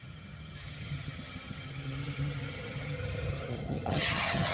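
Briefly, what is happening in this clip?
Brushless RC monster truck at speed: a faint electric motor whine and tyre noise build up.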